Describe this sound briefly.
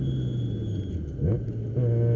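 Formula Mazda race car's two-rotor Mazda rotary engine driven hard on track.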